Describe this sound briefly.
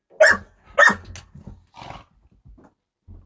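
Pit bulls barking in short, sharp bursts.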